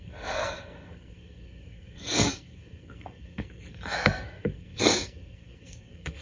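Allergy sneezing fit: a gasping in-breath, then three loud sneezes over about three seconds, the second after a brief build-up breath.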